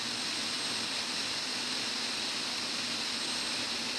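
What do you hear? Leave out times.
Steady drone of a Van's RV-10's piston engine and propeller in flight, mixed with rushing airflow noise.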